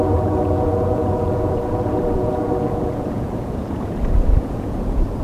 Otsego County Park, County Park Road, Gaylord, MN, USA - Elk River Train
recorded using a Zoom H1
16 February 2013